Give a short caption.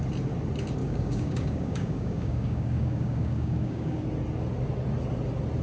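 Steady low hum of a store's ventilation and refrigerated display cases.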